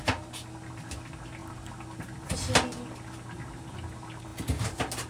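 Ceramic knife cutting vegetables on a plastic cutting board: three short clusters of cuts and taps about two seconds apart, over a steady low hum.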